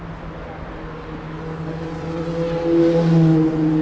Bulevardul geberal Gheorghe Magheru, walking to Calea Victoriei
Romania, 22 November 2011, 13:25